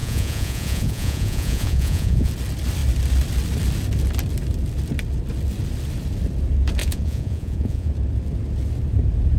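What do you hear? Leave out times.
Road and engine rumble inside a car driving on a wet road.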